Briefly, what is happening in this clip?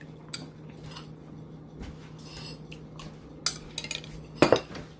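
Metal cutlery clinking against a plate of cooked brown rice while eating: a few scattered sharp clinks.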